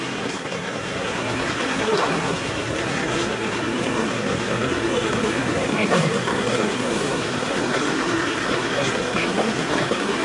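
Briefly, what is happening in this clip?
Diesel engine of a tractor or mini excavator running steadily, with a few sharp knocks.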